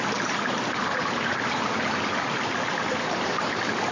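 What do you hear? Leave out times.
Shallow brook babbling steadily over stones: a continuous trickling rush dotted with many small plinks and splashes.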